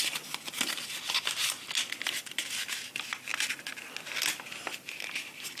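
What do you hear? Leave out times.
Paper crinkling and crackling in the hands as the flaps of an origami flower are folded and pushed in, with irregular sharp crackles.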